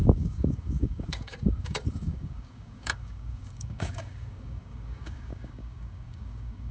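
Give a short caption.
Deep, loud bass playing through a 2004 Lincoln LS THX sound system's newly installed rear-deck speakers and subwoofer.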